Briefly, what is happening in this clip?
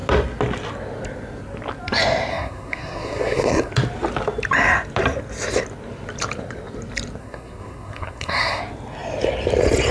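Close-up eating sounds: several slurps of thin buckwheat-flour soup from a spoon, with chewing in between and a few sharp clicks of a metal spoon against the bowl.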